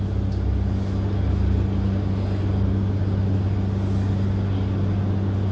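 A steady low hum with a faint even hiss behind it, unchanging throughout, with no distinct knocks or handling sounds.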